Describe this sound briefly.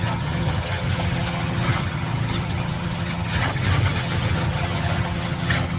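Tractor engine driving a forage chopper that is chopping hand-fed maize stalks for silage.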